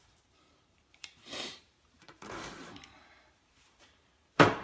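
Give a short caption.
Aviation snips cutting thin sheet steel.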